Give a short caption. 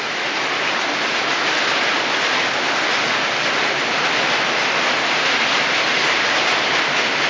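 Steam-hauled passenger train rolling across a steel truss railway bridge, its wheels rumbling and clattering on the bridge deck.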